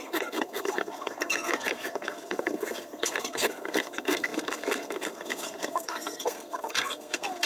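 A kitchen knife rapidly chopping red onion on a wooden board: quick, irregular taps of the blade striking the wood, several a second.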